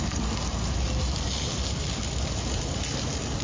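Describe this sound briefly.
Bacon-wrapped hot dogs sizzling and crackling on a grill grate: a steady hiss with fine pops, over a low rumble.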